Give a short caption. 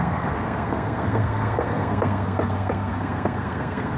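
Knife chopping herbs on a wooden cutting board: scattered sharp knocks of the blade striking the board, in short bursts. Underneath is a steady outdoor background rumble and hiss.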